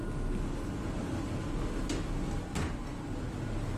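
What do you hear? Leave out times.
Steady low rumble of an underway crew boat's engines and machinery, heard through the hull inside the accommodation.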